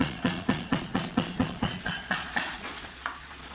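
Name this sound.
hydraulic breaker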